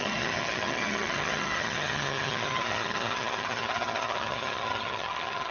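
A 12-amp Skilsaw circular saw runs loudly, powered from a 1500-watt inverter without tripping into overload. Its motor whine falls slowly and steadily in pitch.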